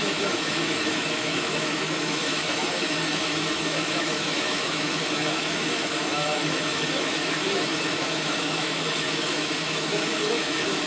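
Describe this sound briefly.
Steam locomotive letting off a steady hiss of steam as it moves slowly, with no exhaust beats.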